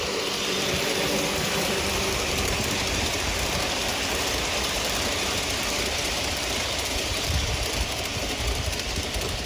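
G-scale model train running on garden track: a steady rumble and hiss.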